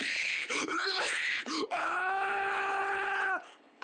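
A person's voice crying out in character: a short rising yelp about a second in, then one long held wail of about a second and a half that dips and stops shortly before the end, after a noisy rustling start.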